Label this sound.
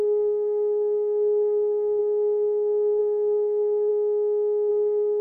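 test tone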